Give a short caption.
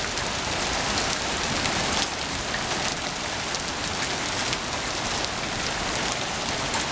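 Hailstorm: small hailstones and rain pelting a lawn and a concrete sidewalk, a dense steady hiss full of small sharp ticks.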